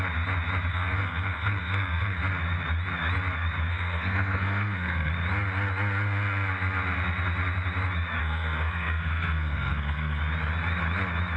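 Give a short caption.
Quadcopter's electric motors and propellers heard from a camera mounted on the drone itself: a loud, steady buzz whose pitch wavers up and down.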